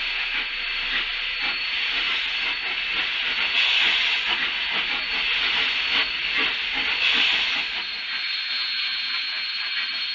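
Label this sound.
steam locomotive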